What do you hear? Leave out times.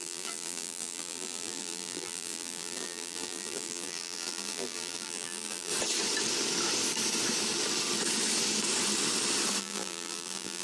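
Food sizzling in a hot frying pan.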